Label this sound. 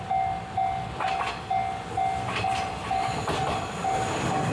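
level crossing bell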